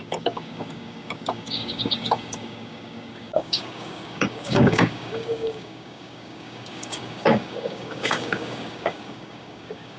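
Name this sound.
car door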